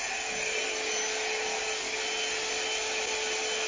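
Handheld hair dryer running steadily: a rush of blown air with a steady motor hum under it, stopping abruptly at the end.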